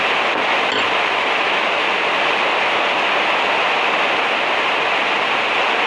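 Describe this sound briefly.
Rain on a van's metal roof, a steady hiss, with a few sharp knocks and clicks as small things are handled on the table.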